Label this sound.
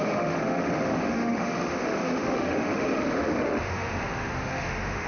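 tram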